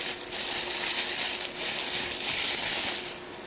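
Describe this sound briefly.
Tissue paper crinkling and rustling as it is unwrapped by hand, in a continuous run of irregular crackles.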